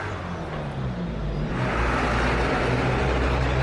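Low, steady hum of a motor vehicle's engine running, joined about two seconds in by a louder rushing noise that holds to the end.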